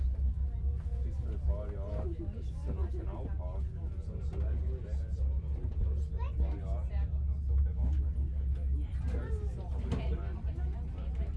Zug vor Bern, Schnellzug in die Alpenkantone
Intercity nach Bern und in die Berneroberländer-Städte, Weiterfahrt nach Spiez geplant